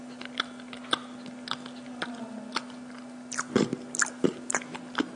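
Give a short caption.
A person biting and chewing a toasted bread sandwich close to the microphone.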